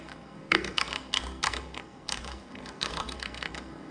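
Computer keyboard being typed on, in quick runs of keystrokes separated by short pauses.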